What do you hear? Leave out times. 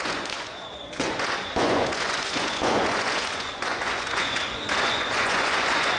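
A string of firecrackers crackling in rapid, dense pops.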